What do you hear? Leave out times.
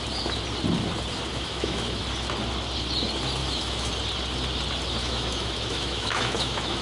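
A brooder full of young chicks peeping constantly in a dense, high chorus.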